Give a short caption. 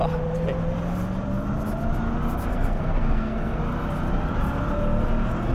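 Ram TRX's supercharged 6.2-litre Hemi V8 revving up and easing off again and again as the truck accelerates and slows on a dirt rallycross course, over steady tyre and gravel noise with occasional clicks.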